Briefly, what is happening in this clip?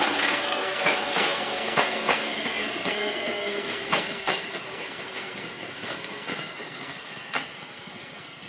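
A train running along the station track, its wheels clacking over rail joints, with several short high-pitched wheel squeals.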